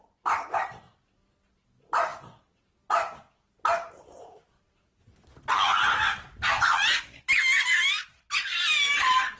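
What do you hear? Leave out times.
Small dogs barking and yapping in short high-pitched calls.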